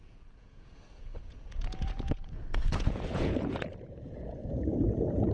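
Cliff jump into the sea on a GoPro: wind on the microphone builds during the fall, then a loud splash about two and a half seconds in as the camera hits the water, followed by a muffled underwater rush of bubbles and churning water.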